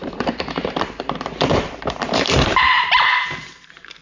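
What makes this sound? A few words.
dog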